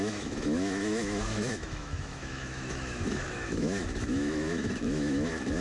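Yamaha YZ250X two-stroke single-cylinder dirt bike engine ridden on and off the throttle, its pitch repeatedly swinging up and dropping back.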